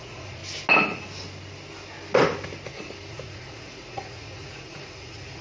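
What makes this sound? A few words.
rolling pin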